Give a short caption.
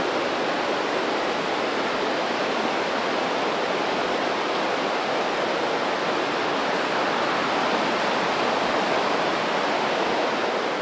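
The Breitach river rushing through its narrow rocky gorge: a steady, unbroken rush of white water.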